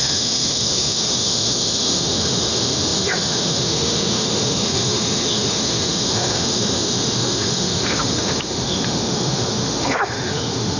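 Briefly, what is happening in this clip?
A loud, steady insect chorus of chirring, with a few short sharp sounds over it now and then.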